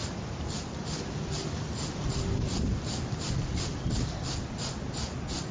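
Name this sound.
insect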